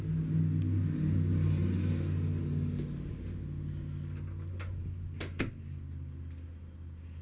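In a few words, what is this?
motor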